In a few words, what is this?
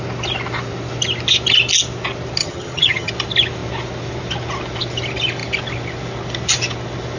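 budgerigar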